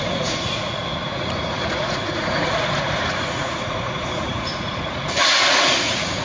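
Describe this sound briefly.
Semi-truck running steadily in a truck yard.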